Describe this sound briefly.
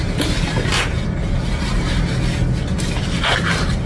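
Foil burger wrapper crinkling as it is handled.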